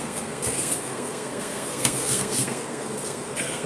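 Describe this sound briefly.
Foam puzzle-mat tiles scraping, rubbing and squeaking against each other and the cloth underneath as hands slide and press them into place. The scratchy sounds come short and irregular over a faint steady hum.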